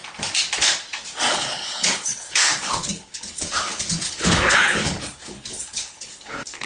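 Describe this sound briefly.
A dog barking and whining at intervals.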